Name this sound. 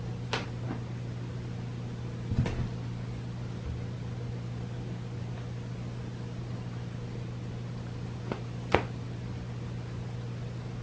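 machine hum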